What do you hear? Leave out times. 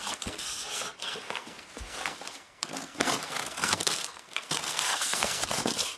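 Cardboard and crumpled packing paper rustling and crinkling in irregular bursts as a heavily wrapped parcel is unpacked by hand.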